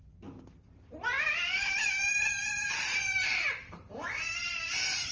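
Female cat giving her loud mating cry, the yowl a queen lets out at the end of mating. It comes as two long yowls, each rising and then falling in pitch, with a short break between them.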